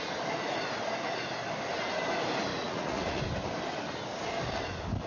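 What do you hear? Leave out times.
Double-stack intermodal freight train rolling past: steady wheel and rail noise with rhythmic clicking over the rail joints and a steady ringing tone from the wheels.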